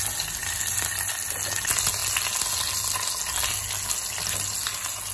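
Cumin seeds, chopped green chillies and garlic sizzling and crackling in hot oil in a stainless steel pan: the tempering stage of the dish.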